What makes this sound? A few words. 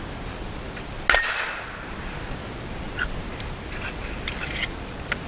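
pistol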